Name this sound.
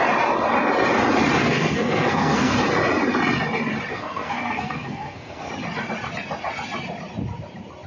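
train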